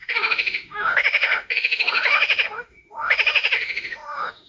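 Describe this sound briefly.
A chorus of frogs croaking.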